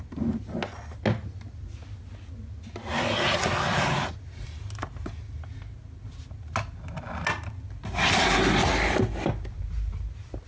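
Electric dustpan's suction motor starting up twice, each time running for about a second as a floor wiper pushes debris into its intake, with a few sharp clicks and knocks between runs.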